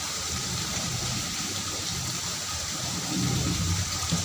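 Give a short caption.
Eating sounds: fingers mixing and squishing rice with pumpkin curry on a steel plate, with soft chewing, over a steady background hiss.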